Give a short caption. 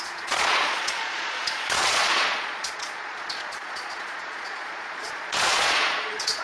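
Smith & Wesson M&P Shield pistol fired one shot at a time, about ten shots with uneven gaps between them. Each report echoes in the enclosed indoor range.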